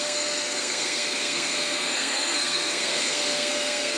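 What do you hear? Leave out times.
Vacuum cleaner running steadily with a constant whine, its hose nozzle pushed into a stingless-bee hive box to suck out invading lemon robber bees.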